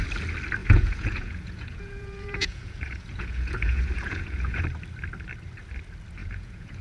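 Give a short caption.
Choppy water rushing and slapping against the hull of a radio-controlled IOM racing yacht under sail, heard from on deck, with uneven low rumbling surges.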